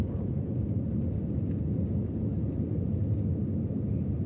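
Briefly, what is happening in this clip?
Steady roar of a jet airliner's engines and airflow heard from inside the cabin while the aircraft climbs out after takeoff.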